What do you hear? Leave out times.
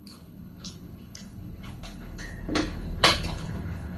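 Stainless-steel chopsticks and spoons clinking and tapping against dishes and a metal serving tray while eating: scattered light clicks, with a few sharper clinks late on.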